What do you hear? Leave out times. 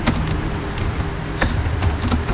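Typing on a computer keyboard: irregular key clicks, over a low steady hum.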